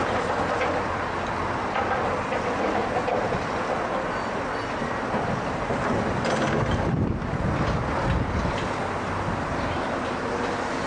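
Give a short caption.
Building-site machinery running steadily, heavy diesel plant such as an excavator and dump truck.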